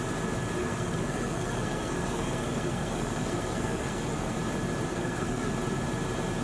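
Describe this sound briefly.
Helicopter turbine and rotor noise heard from inside the cabin: a steady drone with several steady whining tones.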